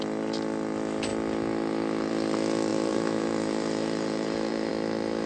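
Nitro glow engine of a 700-size model helicopter idling steadily below clutch engagement, so the rotor stays still. Two light clicks come near the end.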